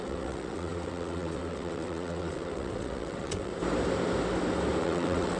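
Bobcat T770 tracked skid steer's diesel engine running steadily, getting louder about three and a half seconds in, with a single click just before.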